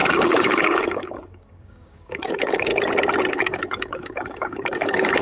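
Hydraulic oil gurgling and bubbling through the Mudcat dredge's cutter-head hydraulic drive as it turns, the sign of air in the hydraulic lines, which the crew take for an air or hydraulic lock. Two spells of gurgling with a pause of about a second between them, like a rumbling stomach.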